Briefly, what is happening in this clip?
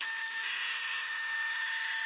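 Small metal parts clinking as they are handled.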